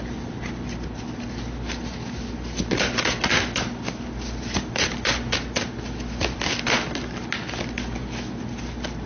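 A tarot deck being shuffled by hand: a rapid, irregular run of crisp card clicks and slaps that starts about two and a half seconds in.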